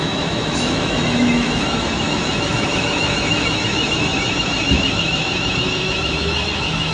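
London Northwestern Railway Class 350 Desiro electric multiple unit running past, its traction equipment giving a steady high whine over wheel and rail noise, with a single knock about five seconds in.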